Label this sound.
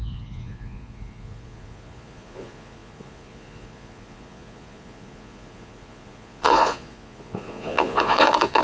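air rifle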